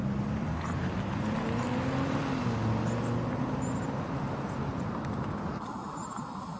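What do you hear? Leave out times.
Steady rushing of wind and riding noise from a bicycle crossing a parking lot.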